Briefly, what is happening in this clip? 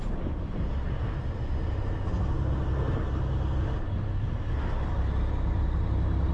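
Caterpillar 3406B inline-six turbo diesel of a cabover semi running steadily under load, heard from inside the cab.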